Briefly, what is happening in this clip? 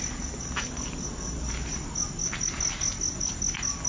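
Crickets chirping steadily: a continuous high trill with a rapid, evenly pulsed chirp just beneath it, and a few soft clicks and knocks scattered through.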